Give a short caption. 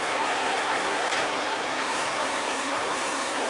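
Steady whooshing hiss of sauce cooking in a small kitchen.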